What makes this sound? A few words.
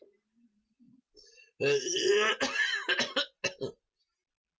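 voice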